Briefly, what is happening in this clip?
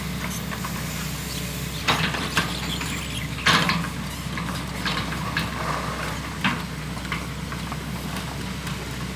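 Diesel engines of two hydraulic excavators, a Hitachi EX200-5 LC and a long-reach Sumitomo SH120-3, running steadily as they dig out a ditch.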